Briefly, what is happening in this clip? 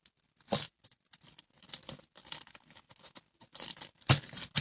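Plastic slime bag being handled: crinkling and rustling in short scraping bursts.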